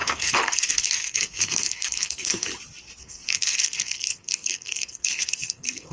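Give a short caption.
Cardboard and paper packaging being torn and crinkled open by hand, in two busy stretches. Sharp clicks of hard plastic toy pieces being handled and twisted are scattered between them.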